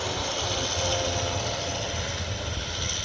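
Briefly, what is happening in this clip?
Twin-turboprop ATR 72-500's Pratt & Whitney PW127 engines and propellers at takeoff power as the airliner rolls down the runway and away.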